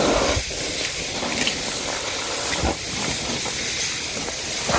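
African elephant cow at very close range, breathing and sniffing through her trunk in soft hissing blows, with light rustling and a couple of dull low knocks.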